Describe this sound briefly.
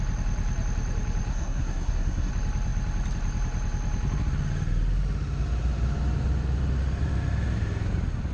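Kawasaki Ninja 650's parallel-twin engine heard from the rider's seat in city traffic.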